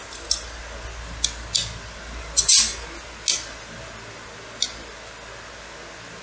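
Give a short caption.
Plastic sections of a macaron rotating-and-sliding bead puzzle ball clicking as they are twisted and slid by hand: sparse, irregular clicks.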